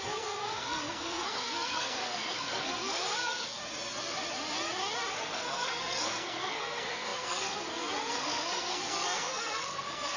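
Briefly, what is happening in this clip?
Several radio-controlled racing trucks running on a dirt track, their motors rising and falling in pitch over one another as they accelerate and slow for the corners.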